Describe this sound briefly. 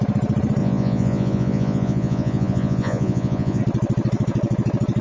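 Engine of a motorized outrigger boat (bangka) running steadily as the boat moves along, a loud, even engine note with no change in speed.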